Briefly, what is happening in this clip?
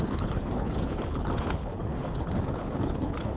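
Downhill mountain bike ridden fast over a dirt trail: wind buffets the microphone, the tyres roll over the dirt, and the bike chatters and clatters over bumps and roots.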